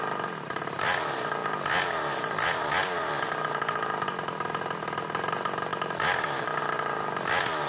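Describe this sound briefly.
Go-kart buggy's air-cooled single-cylinder motorcycle engine running, its revs rising and falling again and again.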